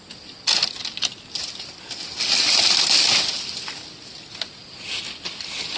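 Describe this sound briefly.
Orange-tree leaves and twigs rustling, with irregular sharp snaps of stems as oranges are picked by hand.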